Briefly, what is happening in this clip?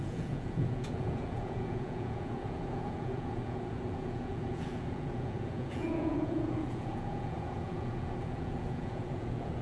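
Inside a JNR 189-series motor car (MoHa 189) running at steady speed: the even hum of its MT54 DC traction motors and gearing over rolling rail noise, with a few faint clicks from the track.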